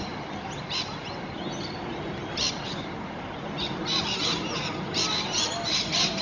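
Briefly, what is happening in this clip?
Birds calling in quick, repeated high squawks and chirps throughout, over a steady low sound from a steam locomotive moving slowly.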